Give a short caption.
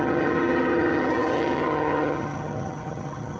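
Train horn blowing four blasts, long, long, short, long: the standard warning for a grade crossing. Under it the passing train makes a steady low rumble.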